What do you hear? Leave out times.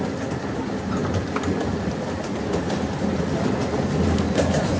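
Miniature park railway train running along the track: a steady rumble with light clickety-clack of the wheels over the rail joints.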